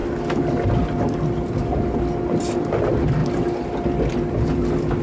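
Steady low hum of a boat's machinery over wind and water noise, with a few faint ticks.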